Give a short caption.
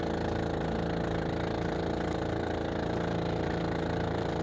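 Engine of a motorized outrigger boat (bangka) running steadily under way.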